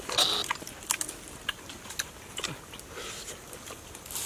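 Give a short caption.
Scattered small crackles, clicks and rustles of hands working with fresh leaves and pieces of honeycomb over dry leaf litter.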